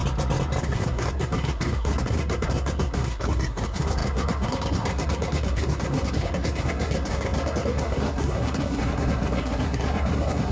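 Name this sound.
outboard motor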